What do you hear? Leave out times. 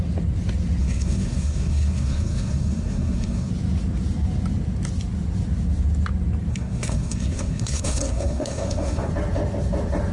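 Aluminium bonsai wire clicking and scraping as it is wrapped around a ficus branch and twisted tight with pliers, with a few sharper metallic clicks, over a steady low background hum.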